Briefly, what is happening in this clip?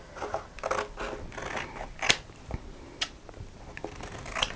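Scissors cutting apart a plastic mesh stencil sheet: a series of short, separate snips.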